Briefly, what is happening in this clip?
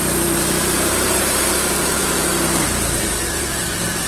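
Wood-Mizer band sawmill running steadily as its blade cuts through a log.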